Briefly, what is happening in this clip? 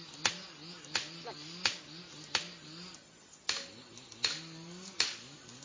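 Hand hammer striking a red-hot piece of car leaf spring on a stake anvil.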